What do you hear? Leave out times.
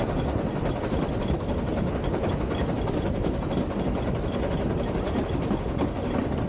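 Narrow-gauge steam train running, heard from beside a carriage window: a steady rumble of the coach on the rails, with wind buffeting the microphone.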